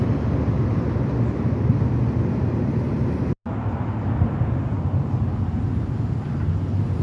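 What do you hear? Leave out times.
Street traffic: cars driving through an intersection.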